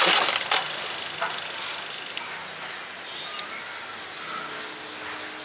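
Laptop DVD writer drive being handled and slid into its bay: a brief loud scraping rattle of plastic and metal at the start, then a single sharp click just under half a second in. After that only low background noise.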